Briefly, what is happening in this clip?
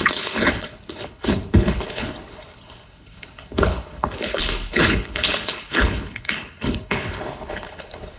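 Hands squeezing, folding and pressing a large mass of glossy slime, making irregular sticky crackles and clicks.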